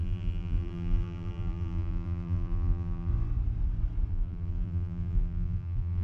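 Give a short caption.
Honda CG125's single-cylinder four-stroke engine running steadily while riding.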